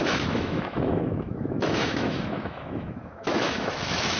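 Consumer firework cake firing aerial shots: three loud bangs about a second and a half apart, each trailing off over about a second.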